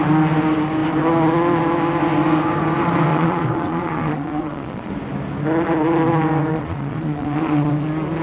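Honeybees buzzing at the hive: a steady droning hum that wavers slightly in pitch, sinks for a moment about four and a half seconds in, then swells again.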